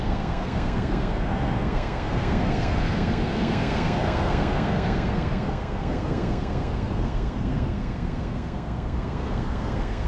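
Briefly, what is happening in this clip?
Sea surf breaking on the beach at high tide, rising and falling as the waves come in, with strong wind buffeting the microphone.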